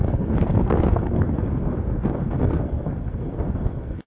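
Wind buffeting the microphone outdoors: a loud, uneven low rumble.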